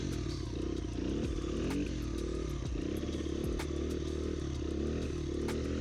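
Single-cylinder dirt bike engine being ridden, its revs rising and falling over and over as the throttle is worked, with scattered clicks and clatter mixed in.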